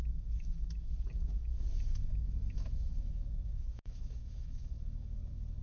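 A car driving on a wet road, heard from inside the cabin: a steady low road and engine rumble with scattered light ticks. The sound cuts out for an instant about four seconds in.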